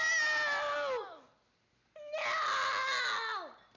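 Two long, drawn-out children's screams of dismay, each about a second and a half, held on one pitch and then falling away at the end, with a short pause between them.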